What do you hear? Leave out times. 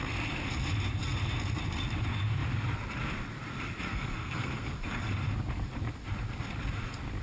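Wind rumbling on the microphone of a body-worn camera.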